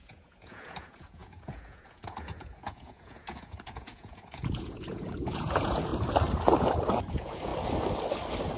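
Hooves of a pack string of horses and mules clopping on a rocky trail, heard as faint irregular clicks. About four and a half seconds in, louder water splashing from a swimmer in a lake takes over, mixed with wind on the microphone.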